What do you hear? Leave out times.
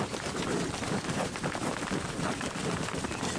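A herd of bison trotting past on bare dirt: many hoofbeats overlapping in an irregular, continuous run of thuds.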